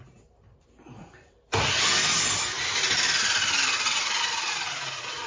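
Handheld electric sander switched on with a sudden start almost one and a half seconds in, run for about a second, then its motor winding down with a falling whine that fades over several seconds.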